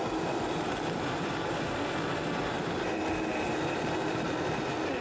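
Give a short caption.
High-powered countertop blender running at speed, crushing a trayful of ice cubes into a slushy green shake.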